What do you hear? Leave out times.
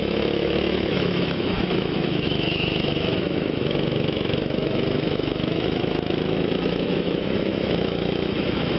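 Go-kart engine heard on board, running hard throughout, its pitch rising and falling over and over as the kart speeds up and slows for the corners.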